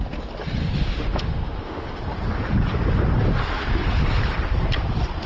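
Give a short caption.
Strong wind buffeting the microphone in uneven gusts, over waves washing against a rocky shoreline.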